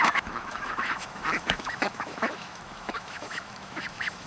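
A flock of domestic ducks quacking softly and sporadically, with a few short clicks and rustles among them.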